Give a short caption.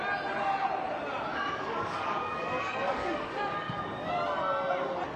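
Several men's voices calling out and talking over one another, unclear and echoing, as players shout on the pitch.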